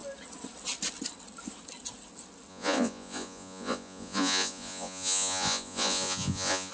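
Footsteps crunching in wet, slushy snow: a few short, irregular crunches starting about two and a half seconds in.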